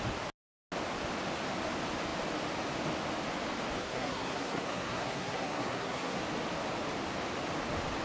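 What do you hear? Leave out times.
The Hérault river in spate, rushing fast and turbulent over rocks and past the embankment walls: a steady, dense sound of rushing water.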